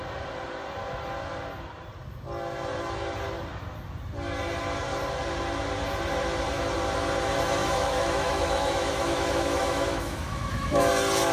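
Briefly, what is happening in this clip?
BNSF diesel locomotive's air horn blowing several blasts as the intermodal train approaches.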